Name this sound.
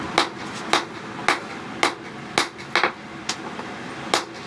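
hammer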